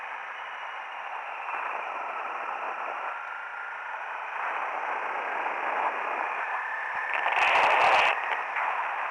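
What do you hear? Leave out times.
Wind rushing over the microphone on a moving dual-sport motorcycle, with the Honda CRF250L's single-cylinder engine faintly heard underneath, its pitch rising again and again as it pulls through the gears.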